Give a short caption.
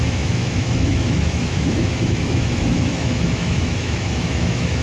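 Airfield ambience: a steady low rumble with an even hiss above it, unchanging throughout.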